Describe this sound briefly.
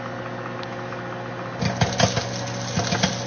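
Microwave oven running with a steady hum.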